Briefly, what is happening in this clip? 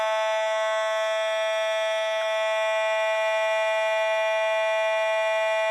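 Simplex 4901-9817 electromechanical fire alarm horn with its dual projector attachment, sounding on test after repair.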